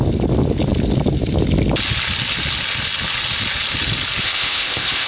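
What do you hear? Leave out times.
Battered octopus deep-frying in hot oil in a wok: a steady sizzling hiss with many small crackles.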